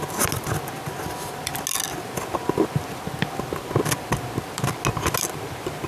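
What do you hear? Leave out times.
Sprue cutters snipping small plastic parts off a plastic model kit sprue: a series of short, sharp, irregularly spaced clicks, about ten louder snips among lighter handling ticks.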